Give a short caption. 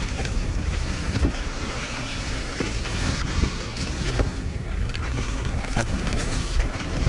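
Wind buffeting the microphone and mountain-bike tyres rumbling over a dirt trail, with many small clicks and rattles from the bike.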